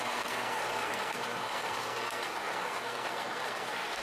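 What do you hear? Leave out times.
K-Line O-gauge Alco diesel toy train running on three-rail track, with a steady mechanical rattle of its wheels over the rails and faint repeated clicking.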